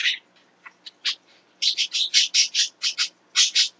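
Quick, short, high chirps from a bird, a few scattered at first and then a fast run of about five a second through the second half.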